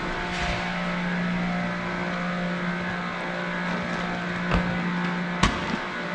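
A steady, even machine hum holding one pitch, with a few sharp clicks in the last two seconds.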